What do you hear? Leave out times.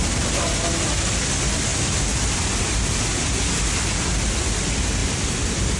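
Niagara Falls' water pouring down just outside a rock tunnel opening: a loud, steady rushing that stays even throughout.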